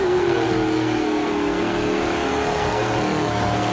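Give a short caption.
Limousine-bodied mud truck's engine held at high revs under hard throttle as it churns through the mud pit.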